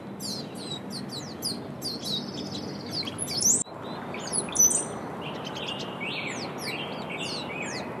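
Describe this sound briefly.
Wild turkey poults peeping.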